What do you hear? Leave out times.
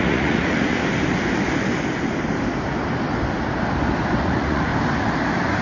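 Ocean surf breaking and washing up onto a sandy beach.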